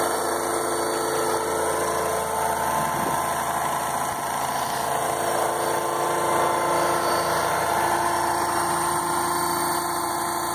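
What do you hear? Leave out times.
Electric RC model Chinook helicopter, a 500-size scratch build with two three-blade rotor heads, hovering: a steady whine and hum from its electric motors and rotors, shifting slightly in pitch now and then.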